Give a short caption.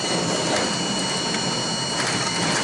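R42 subway car running along the track, heard from inside the car: steady wheel-on-rail rumble with rattling and clicking from the car body, and a few thin high-pitched steady tones above it.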